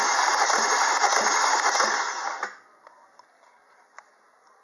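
Starter motor cranking a cold 1.8-litre Opel Z18XEP four-cylinder petrol engine for a compression test on the first cylinder. It cranks steadily with a regular beat of a little over two a second, then stops about two and a half seconds in.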